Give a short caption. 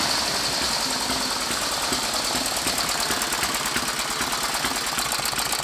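The c.1916 Traub motorcycle's home-built V-twin engine running steadily, with a rapid, even firing beat.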